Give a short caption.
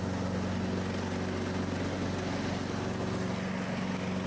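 Lawn mower engine running loudly at a steady speed.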